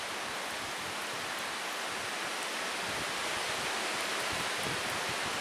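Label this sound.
wind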